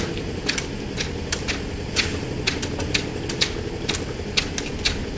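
Sharp metal scrapes and knocks, about two a second, from hand tools spreading wet concrete over a rebar roof slab, over a steady engine drone.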